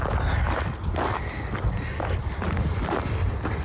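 Footsteps on dry dirt and gravel, several steps spaced about half a second to a second apart, over a low steady rumble.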